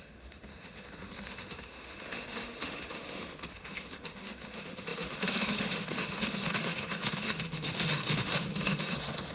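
Small wheeled suitcase rolling over stone paving, a steady rattling rumble that grows clearly louder a little past halfway through.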